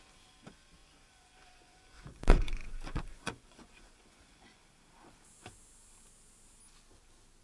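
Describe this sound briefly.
Car door thunks as someone gets out of the car.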